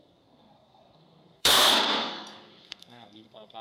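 One loud 9 mm pistol shot about one and a half seconds in, its echo off the covered range dying away over about a second, followed by a small sharp metallic tick.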